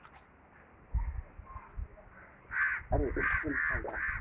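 A crow cawing about four times in quick succession, starting about two and a half seconds in.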